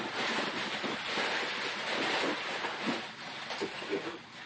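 Crumpled brown kraft packing paper rustling and crackling as it is handled and pulled out of a cardboard box, dying away near the end.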